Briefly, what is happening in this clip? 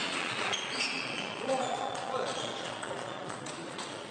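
Table tennis ball struck by paddles and bouncing on the table in rallies, a string of sharp clicks, over indistinct voices.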